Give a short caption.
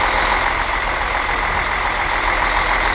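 Truck-mounted crane's diesel engine running steadily, with a steady high whine over it as the crane works.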